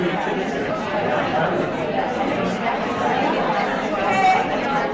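Many people talking at once in a room, overlapping conversations with no single clear voice. One voice rises louder about three-quarters of the way through.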